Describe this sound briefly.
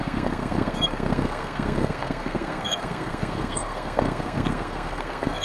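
Fat-bike tyres rolling over packed snow, with wind rumbling on the microphone.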